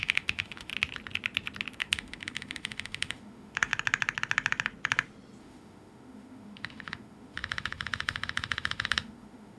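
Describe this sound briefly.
Fast typing on a Tofu65 2.0 custom mechanical keyboard built with NK Cream linear switches, an aluminium plate and full foam (PE, plate and PCB foam), recorded on a dynamic mic: a dense run of key clicks with a few short pauses. It has the sound the builder calls quite creamy, not very deep but not light.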